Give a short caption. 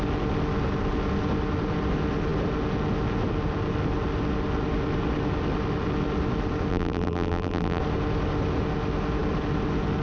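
Hawk ultralight aircraft's engine and propeller running steadily in flight under a heavy rush of wind noise.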